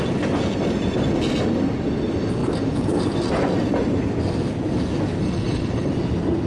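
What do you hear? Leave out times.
Freight train of covered hopper cars rolling by with a steady rumble and wheel clicks over the rail joints.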